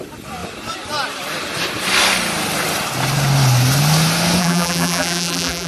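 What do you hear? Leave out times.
Off-road 4x4's engine working hard under load in a mud hole.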